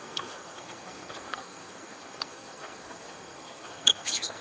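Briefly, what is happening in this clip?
Tiny high-pitched squeaks from newborn lovebird chicks in the nest, a dozen or so short peeps scattered irregularly.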